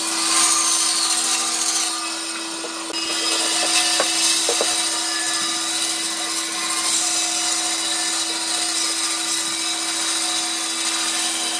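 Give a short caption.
Band saw running and cutting through a thick softwood beam: a steady motor hum under the hiss of the blade in the wood.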